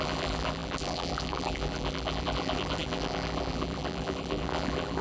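A pregnant dog close to whelping, panting softly: faint, quick breaths through an open mouth.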